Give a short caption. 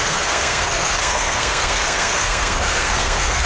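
Steady, even hiss with a few faint soft ticks, much like light rain falling.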